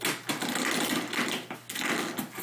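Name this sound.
door stop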